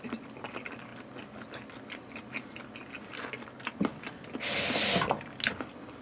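Close-up chewing of a mouthful of raw salmon and noodles: soft, scattered wet mouth clicks, with a short hiss about four and a half seconds in.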